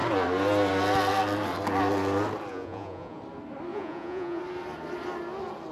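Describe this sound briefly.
Racing side-by-side UTV engines running hard on a dirt short-course track.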